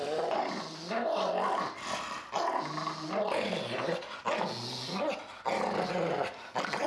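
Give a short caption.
Dog growling with teeth bared, in long wavering pitched bouts with short breaks, while being toweled in a bathtub.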